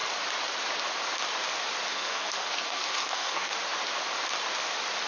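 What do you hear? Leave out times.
Steady rain falling: an even hiss with many scattered, sharper drop ticks.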